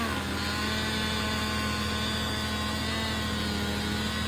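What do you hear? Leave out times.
A grapple truck's engine running steadily to power the loader's hydraulics as the grapple is worked.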